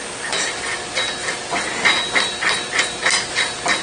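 Socket ratchet clicking in short, even strokes, about three clicks a second, the clicks growing louder about two seconds in.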